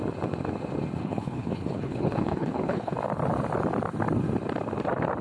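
Steady rush of wind buffeting the microphone, mixed with the running noise of a moving vehicle on a paved road.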